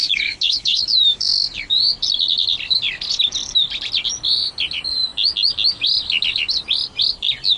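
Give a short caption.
Lark singing a long, fast, unbroken run of high chirps and trills.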